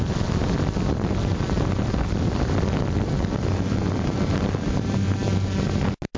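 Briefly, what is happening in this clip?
DJI F550 hexacopter's motors and propellers running, picked up by a camera mounted on the frame with heavy wind buffeting on its microphone and a thin steady high whine.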